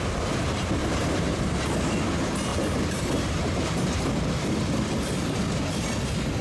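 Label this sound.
freight train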